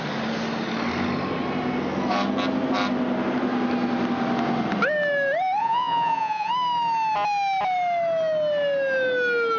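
Fire trucks passing in a loud procession, their engines and horns sounding together. About four and a half seconds in, a fire truck's mechanical siren winds up in three pulses, then winds down in one long falling wail.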